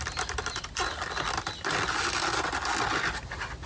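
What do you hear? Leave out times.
Hands handling a clear plastic blister tray and small plastic model parts: scattered light crinkling, clicks and taps, faint.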